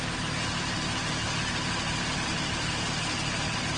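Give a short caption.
Concrete mixer truck's diesel engine idling steadily, a constant low hum with a faint steady tone above it.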